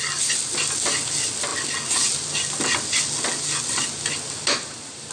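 Diced onion and capsicum sizzling in oil in a non-stick frying pan while a wooden spatula stirs and scrapes them around, with one sharp knock near the end.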